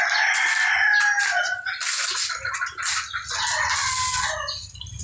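Rooster crowing: one drawn-out crow of about two seconds that falls slightly in pitch, then a shorter call about three and a half seconds in.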